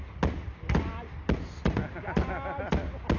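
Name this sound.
fireworks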